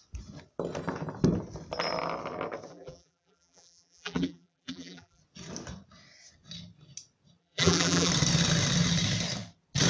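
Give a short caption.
Electric drill running at a steady speed with its bit held against a workpiece.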